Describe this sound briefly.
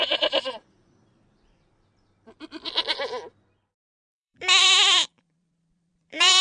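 Domestic cat meowing.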